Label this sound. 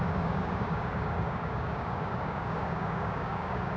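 traffic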